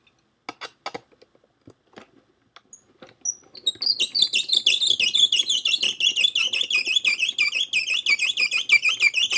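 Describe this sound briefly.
Scattered clicks and knocks from handling a Seagate ST410800N hard drive's metal casing.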